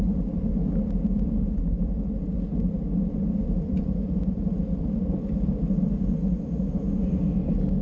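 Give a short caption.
Steady low wind rumble on the microphone with road and tyre noise from a road bicycle ridden at race speed.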